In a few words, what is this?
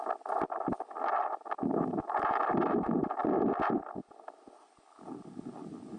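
footsteps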